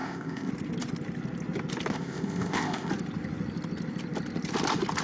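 Scattered sharp clicks and slaps of small fish flapping in a plastic crate as they are picked out of a net, thickening into a quick cluster near the end, over a low steady hum.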